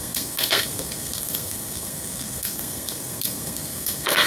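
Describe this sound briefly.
Snap-off utility knife blade shaving a bar of dry soap.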